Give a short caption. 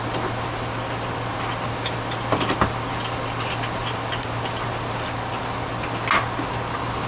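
A few sharp, isolated clicks and taps of a screwdriver and screw against an Intel CPU cooler's mounting while a screw is worked to get it started.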